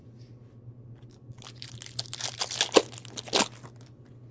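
Foil wrapper of a hockey card pack crinkling and tearing as it is opened, a crackly rustle starting about one and a half seconds in and lasting about two seconds.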